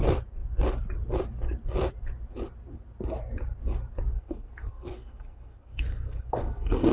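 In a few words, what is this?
chewing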